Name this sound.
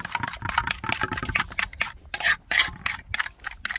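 spoon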